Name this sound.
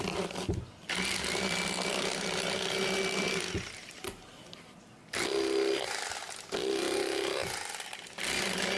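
electric fillet knife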